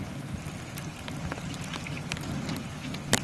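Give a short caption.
Wood fire crackling with frequent sharp snaps and pops.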